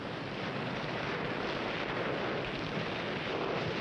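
Steady hiss with a few faint, brief rustles.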